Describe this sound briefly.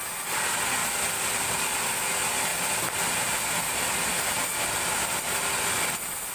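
Sawmill band saw running, cutting meranti wood with a loud steady high hiss.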